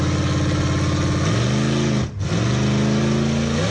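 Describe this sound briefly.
Drag-racing pickup truck engine idling steadily at the starting line.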